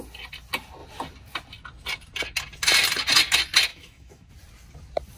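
Metal nuts and washers clinking and scraping as they are threaded and tightened onto the steel bolts holding the chair to its base frame: scattered light clicks, with a denser stretch of metallic scraping about two and a half seconds in lasting a second or so.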